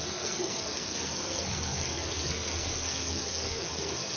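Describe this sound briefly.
Steady rain falling, an even hiss with no sharp impacts.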